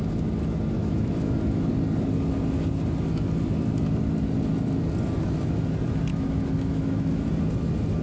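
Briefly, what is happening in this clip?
Rolls-Royce Trent 772B turbofans of an Airbus A330-200 at takeoff thrust, heard from inside the cabin: a steady, loud rumble with several low hums, running on through the takeoff roll and into the climb.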